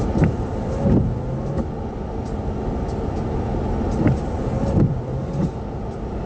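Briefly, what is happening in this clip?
A slow-moving train rolling past close by.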